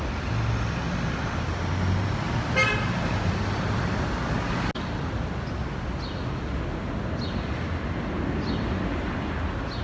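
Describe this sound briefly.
City street traffic: a steady low rumble of passing vehicles.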